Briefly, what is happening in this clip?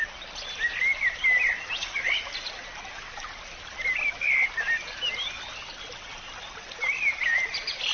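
Birds chirping.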